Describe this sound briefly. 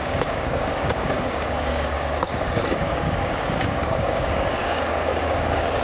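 Bulldozer at work: its diesel engine runs steadily, with scattered sharp clanks from the tracks and the rock and sand it is pushing.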